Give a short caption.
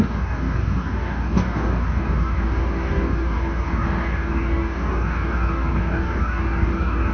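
Keisei electric commuter train picking up speed, heard from just behind the driver's cab.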